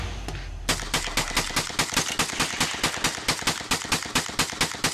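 Rapid automatic gunfire at about five shots a second for some four seconds, stopping abruptly near the end. Before it, the echo of a single loud shot fades out over the first second.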